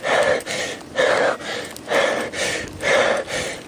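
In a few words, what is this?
breathing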